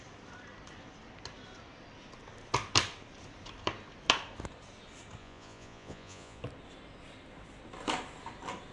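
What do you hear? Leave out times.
Hollow plastic rack parts clacking and knocking as the legs are pushed into the shelf frames' sockets during assembly: scattered sharp clacks.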